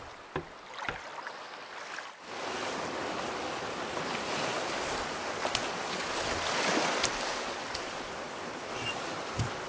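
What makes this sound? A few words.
boat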